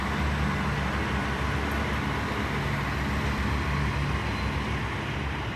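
Diesel multiple unit with a GWR Class 143 Pacer at the rear running along the platform and moving away, its underfloor diesel engines giving a steady low drone over wheel and rail noise that slowly fades.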